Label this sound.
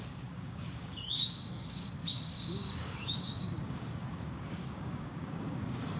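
animal call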